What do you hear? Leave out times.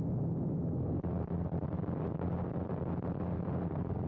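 Light biplane's engine and propeller running with air rushing past the airframe, a steady low drone under a dense rushing noise, during a spin.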